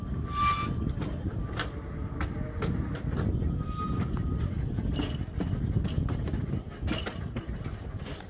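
Narrow-gauge electric tram running slowly on a curve: a steady low rumble with irregular sharp clicks of the wheels over rail joints and points, and two short high squeals, about a second and about four seconds in.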